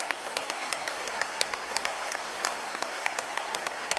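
Audience applauding steadily, many hands clapping with individual claps standing out.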